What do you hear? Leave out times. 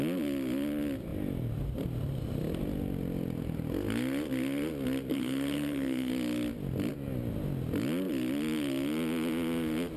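2013 Suzuki RM-Z450's single-cylinder four-stroke engine revving up and backing off again and again as the dirt bike is ridden around a motocross track.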